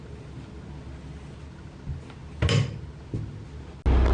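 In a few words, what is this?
traffic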